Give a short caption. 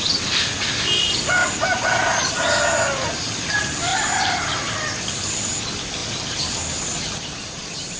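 Steady splashing of a koi pond's fountain and waterfall, with bird calls in the background in two spells.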